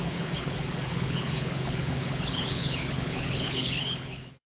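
Steady outdoor river ambience with a low hum and scattered faint bird chirps, cutting off abruptly to silence about four and a half seconds in.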